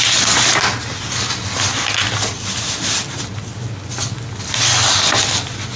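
Sheets of paper rustling as they are handled and leafed through, in three short bursts, over a faint steady low hum.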